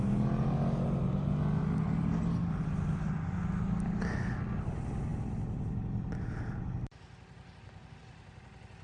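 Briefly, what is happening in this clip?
Yamaha MT-07 parallel-twin engine, restricted to 35 kW, heard from the bike while riding, its pitch rising and falling with throttle and gear changes.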